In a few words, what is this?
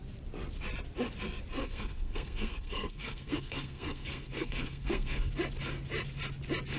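hand saw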